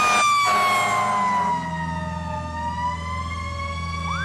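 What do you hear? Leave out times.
Fire truck sirens.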